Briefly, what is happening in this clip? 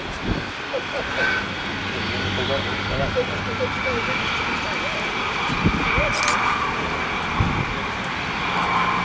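An engine running with a low rumble.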